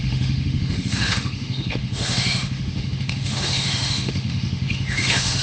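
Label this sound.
milking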